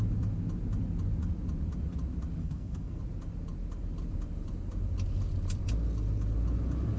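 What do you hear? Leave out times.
Duramax 6.6L V8 turbodiesel truck driving: a steady low engine drone with road noise.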